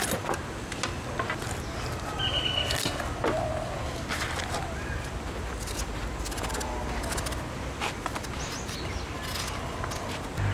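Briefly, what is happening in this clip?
A knife cutting and peeling the rind off a winter melon (ash gourd): scattered light scrapes and clicks.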